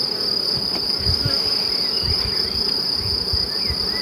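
Honeybees humming around an open hive, under a steady, high-pitched insect trill, with a few faint chirps.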